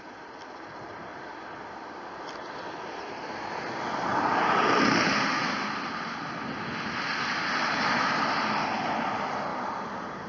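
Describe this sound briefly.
British Airways jet airliner's engines as it rolls fast along the runway past the listener.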